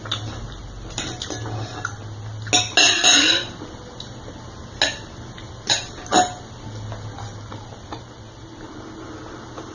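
Knife and fork clinking and scraping against a plate while cutting and picking up pancake, in scattered sharp clicks with the loudest cluster about two and a half seconds in.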